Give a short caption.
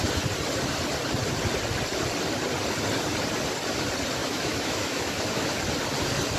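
Strong dust-storm wind rushing through trees as a steady noise.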